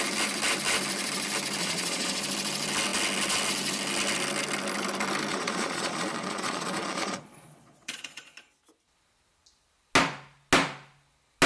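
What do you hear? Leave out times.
Drill press running.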